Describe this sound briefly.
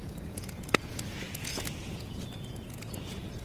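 Wood fire burning under a pot, a steady hiss with sharp crackling pops, and birds chirping now and then.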